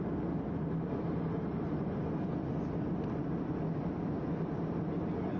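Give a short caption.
Steady cabin noise of a jet airliner in flight: an even roar of engines and airflow, heaviest in the low range, with a faint steady hum and no changes.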